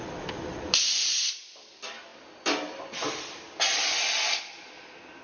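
Hardinge VMC-1000-II vertical machining center's pneumatics releasing five bursts of compressed-air hiss, the first and last the longest, after a second of steady machine hum, as the tool magazine and spindle are worked.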